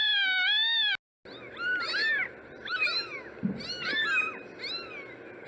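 An orange tabby kitten gives one long, loud meow that cuts off after about a second. Then several kittens mew over one another in clusters of short calls, about once a second.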